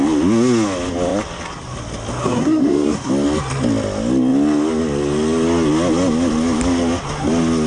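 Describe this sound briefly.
KTM 300 EXC TPI two-stroke single-cylinder enduro engine being ridden hard, revving up and down continually as the throttle is worked on and off.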